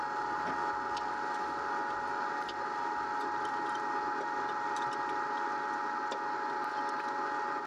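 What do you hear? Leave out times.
Tarrington House compressor ice cream maker running, its stirring paddle churning the freezing ice cream mix: a steady mechanical whir with scattered faint clicks.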